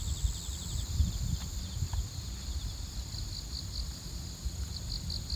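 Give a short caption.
Insects chirping outdoors in short, repeated pulsed trills, over a steady high-pitched insect whine, with gusty wind rumble on the microphone.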